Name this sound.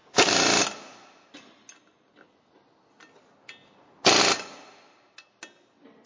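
power wrench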